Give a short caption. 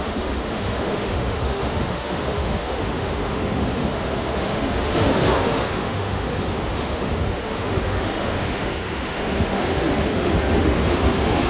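Small waves breaking and washing up a sandy shore in a steady rush.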